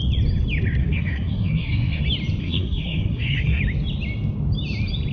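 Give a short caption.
Several songbirds chirping and singing continuously, many short overlapping calls, over a steady low background rumble.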